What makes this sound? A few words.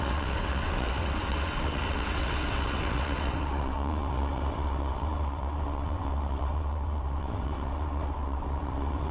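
motorcycle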